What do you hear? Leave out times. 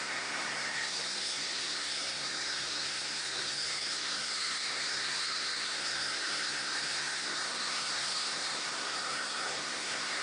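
Plasma torch of a CNC pipe profile cutting machine cutting through a square steel tube: a loud, steady, high-pitched hiss of the arc and its gas jet that carries on without a break.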